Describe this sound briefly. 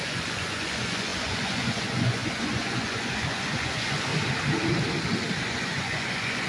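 Heavy, torrential rain pouring down in a steady hiss.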